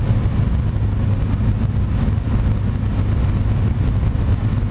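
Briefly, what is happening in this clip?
Steady low drone of a turboprop airliner's engines and propellers heard from inside the cabin, on approach with the landing gear down.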